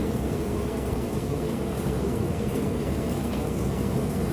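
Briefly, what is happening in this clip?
A corgi panting with its tongue out, over a steady low rushing noise.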